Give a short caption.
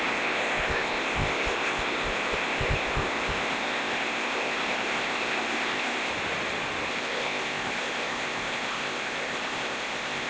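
A mountain stream rushing steadily over rocks in rapids.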